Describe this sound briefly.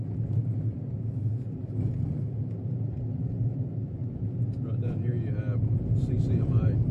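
Steady road and engine rumble of a car driving along, heard from inside the cabin.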